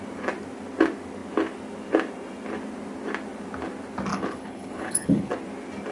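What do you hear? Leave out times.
Close-miked biting and chewing of dry grey edible clay (Nakumatt 'black hole' chalk).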